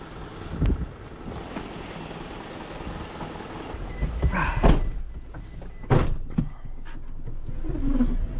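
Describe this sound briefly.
Refuse truck's diesel engine running, with knocks and thuds as the driver climbs into the cab and the cab door shuts.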